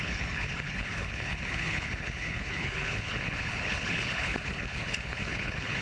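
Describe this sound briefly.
Dirt-track modified race car running at racing speed, its V8 engine loud and steady as heard from a roof-mounted camera, with wind rushing over the microphone.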